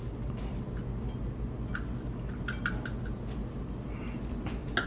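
Chicken breast being pressed and turned in a dish of almond-Parmesan breading: faint handling sounds with a few light clicks against the dish, then a couple of sharper knocks near the end, over a faint steady hum.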